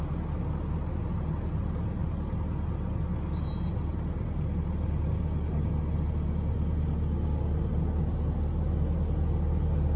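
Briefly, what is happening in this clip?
Kubota compact track loader's diesel engine running steadily with a low rumble under load.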